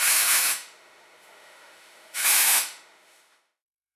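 Aerosol can of dry shampoo sprayed into hair twice: a hiss of about three-quarters of a second, then a shorter one about two seconds in.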